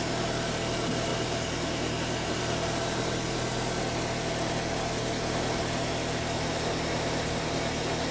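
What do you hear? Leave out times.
A 2006 Nissan Altima's 2.5-litre four-cylinder engine idling steadily, in good running order.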